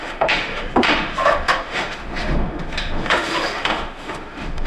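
Scattered metallic clicks, knocks and scrapes of hand tools working at the engine's motor mounts, with no steady rhythm.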